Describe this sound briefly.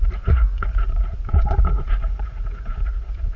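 Wind rumbling on the microphone of a handheld action camera, with a steady faint high hum.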